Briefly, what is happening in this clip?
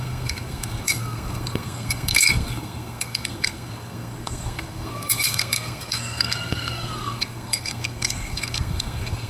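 Spanner wrench clicking and scraping against the metal oil-fill cap of a demolition hammer as the cap is screwed back on: irregular sharp metallic clicks, a few at a time, spread through the whole stretch.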